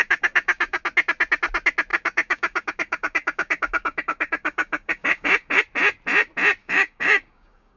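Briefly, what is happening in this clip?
Duck call blown in long runs of rapid quacks, six series with short breaks between them.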